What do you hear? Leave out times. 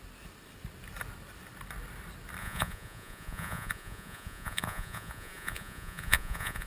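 Handling noise from a body-worn camera: riding gloves and jacket rustling and brushing against it, with scattered knocks and clicks.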